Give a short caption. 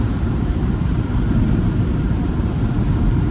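Peco automatic car wash equipment heard from inside the car's cabin: a steady low rumble of water spray and air blowers blasting the body and glass.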